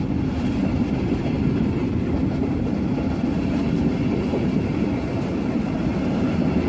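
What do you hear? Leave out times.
CFL electric trains running through a station.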